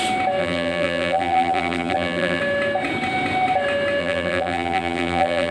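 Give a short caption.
Railway level-crossing warning alarm sounding steadily, a high and a low note alternating evenly.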